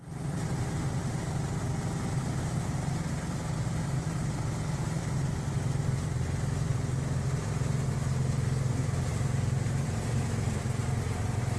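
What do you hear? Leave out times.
Engine of a 1948 Jaeger concrete mixer running steadily at an even speed.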